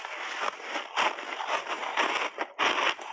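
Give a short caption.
Refrozen shaved ice crunching in the mouth, bitten and chewed in big mouthfuls: dense, irregular crackling crunches without a pause.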